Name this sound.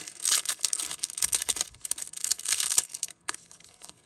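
card pack wrapper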